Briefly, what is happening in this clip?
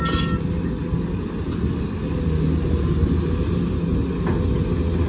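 Heavy diesel engines of a Komatsu excavator and a dump truck running steadily with a deep rumble.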